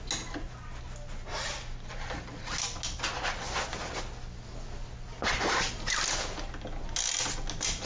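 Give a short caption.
Spanner and ratchet undoing a 3/16 Whitworth nut and bolt on a Norton Atlas crankcase: scattered ratchet clicks, scrapes and metal clinks of the tools.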